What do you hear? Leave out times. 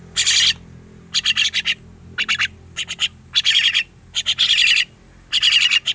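Young crested mynas giving short, harsh, raspy calls over and over, some singly and some in quick runs.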